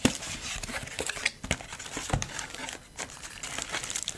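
Cardboard box being opened and handled: a sharp knock about a quarter second in, then scattered taps and scrapes, and thin plastic packaging crinkling near the end as the contents are lifted out.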